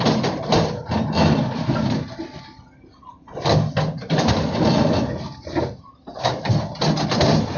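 Tracked excavator digging a trench: the diesel engine working under hydraulic load while the bucket scrapes and scoops soil and stones, in three loud stretches with quieter dips about three and six seconds in.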